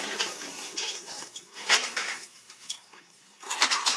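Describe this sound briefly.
A Range Rover P38 with its 4.0 V8 passing close at a crawl on a narrow dirt trail, with bushes brushing and scraping along its body and a dense crackle of clicks.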